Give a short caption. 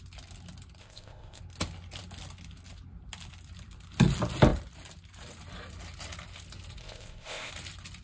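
Packaging being handled and torn open: irregular crinkling and rustling with a few sharp clicks and knocks.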